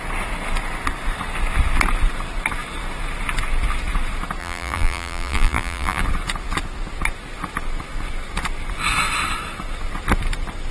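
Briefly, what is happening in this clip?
Mountain bike riding over a rocky dirt singletrack: steady tyre-on-gravel and rattle noise.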